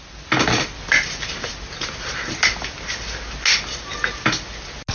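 Hands struck together in quick gestures: several sharp smacks spaced about a second apart, with softer hand rustles between them.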